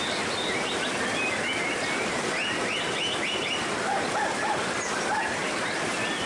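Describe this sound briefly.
Caged white-rumped shamas singing, many short overlapping chirps and whistles at once, over a steady hiss of heavy rain on a metal roof.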